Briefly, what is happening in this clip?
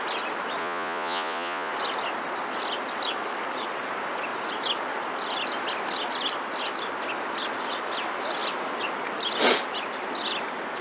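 Small birds chirping, many short high calls repeating throughout over a steady hum of background noise.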